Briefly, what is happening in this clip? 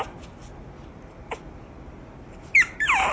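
Maltese × Pekingese mix puppy whimpering: clusters of short, high squeaky cries that slide down in pitch, coming in several bouts over the stretch.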